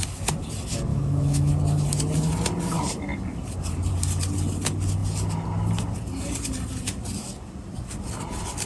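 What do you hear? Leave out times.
Light rustling and soft scratchy clicks of a crochet hook and yarn being handled as single crochet stitches are worked.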